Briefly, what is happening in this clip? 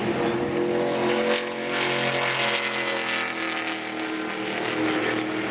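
Stock car V8 engines running at idle, a loud, steady rumble.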